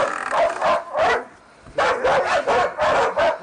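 Hunting laikas barking in quick succession, about three barks a second, with a short break about one and a half seconds in.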